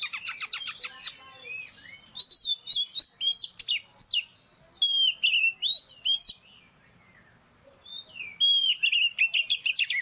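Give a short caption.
An Oriental magpie-robin (kacer) singing loud bouts of quick, varied whistled phrases with short pauses between them.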